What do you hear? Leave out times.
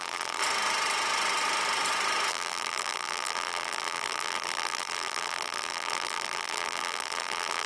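Small-gauge film projector running: a steady mechanical whirr with a constant whine and hiss, unchanging throughout.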